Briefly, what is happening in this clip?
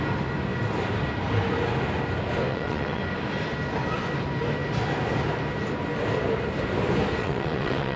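Double-stack container train rolling past: a steady rumble of steel wheels on rail.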